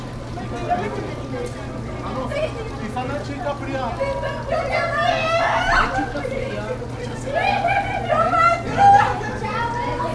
On the terrace of PanPhila coffee shop.
I made this recording on july 28th, 2022, at 7:16 p.m.
I used a Tascam DR-05X with its built-in microphones and a Tascam WS-11 windshield.
Original Recording:
Type: Stereo
Esta grabación la hice el 28 de julio 2022 a las 19:16 horas.
28 July, 19:16